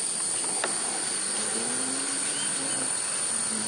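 A steady, high-pitched insect drone, a chorus of forest insects, with one brief click a little under a second in.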